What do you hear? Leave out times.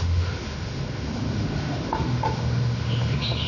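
Hand-tool work on an old air compressor's pressure switch: scattered clicks and knocks of a screwdriver and small parts.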